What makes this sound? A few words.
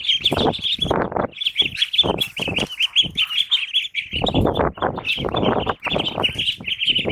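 duckling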